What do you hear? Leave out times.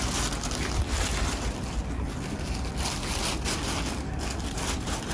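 Sky lantern's tissue paper crinkling and rustling as it is held open, filling with hot air from its lit fuel cell.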